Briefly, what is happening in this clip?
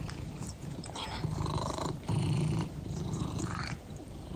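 Two cats licking their lips and chewing close up, over a low purring rumble.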